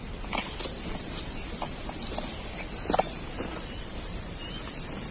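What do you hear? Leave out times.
Steady high-pitched drone of insects.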